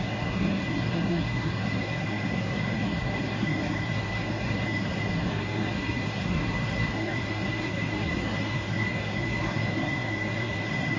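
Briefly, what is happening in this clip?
Steady hum and hiss with a thin, constant high tone, unchanging all along.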